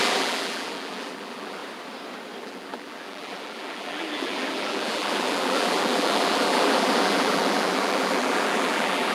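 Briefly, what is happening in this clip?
Ocean surf breaking and washing up a sandy beach in swells.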